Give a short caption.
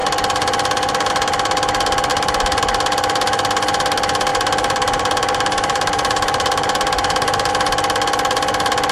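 Steady machine hum with several fixed pitches over a light hiss, unchanged through the picture cuts: running noise from the transfer of a silent 8mm cine film, not sound from the filmed scenes.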